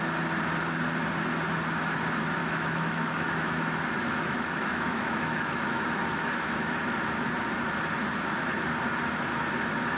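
Single-engine light aircraft's engine and propeller droning steadily, heard inside the cockpit. Its tone shifts slightly about three and a half seconds in.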